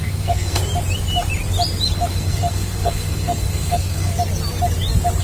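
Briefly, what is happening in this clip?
Riverside ambience.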